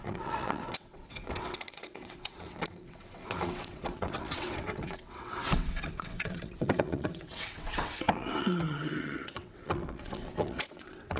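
Hand ratchet wrench clicking in irregular strokes, driving lag bolts by hand through the TV wall-mount bracket into the wall studs.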